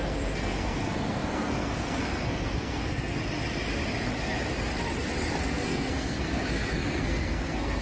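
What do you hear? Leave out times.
City street traffic: cars driving past on a multi-lane road, a steady noise of engines and tyres.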